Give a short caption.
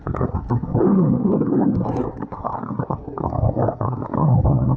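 Muffled underwater sound heard through a camera's waterproof housing: irregular sloshing and gurgling surges of water with scattered clicks and knocks.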